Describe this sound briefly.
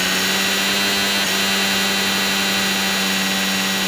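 HobbyZone Champ micro RC plane's electric motor and propeller running in flight, heard close up from a camera mounted on the plane, a steady whine over a hiss of rushing air.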